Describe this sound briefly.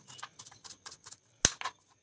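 Kitchen knife chopping green beans, capsicum and spring onions on a plastic cutting board: runs of quick, sharp taps as the blade cuts through and strikes the board, with a few short breaks.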